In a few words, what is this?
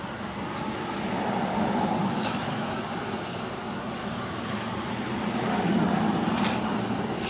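road traffic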